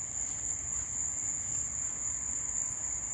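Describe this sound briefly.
Cricket singing one continuous, steady high-pitched trill.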